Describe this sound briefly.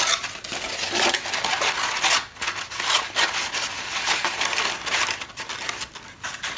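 Stiff cardstock paper petals being handled, bent and pressed together.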